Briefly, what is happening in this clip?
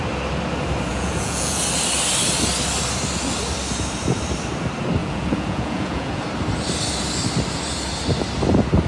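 An HST's Mark 3 Pullman coaches rolling past close by, their wheels knocking over rail joints with short bouts of high wheel squeal.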